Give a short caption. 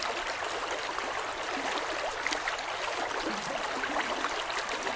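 Snowmelt mountain stream flowing: an even, continuous rush of water with small, scattered splashes.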